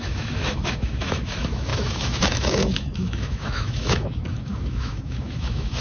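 Shih Tzu tearing and chewing a piece of paper: irregular crinkling and ripping, with a few sharper, louder rips spread through.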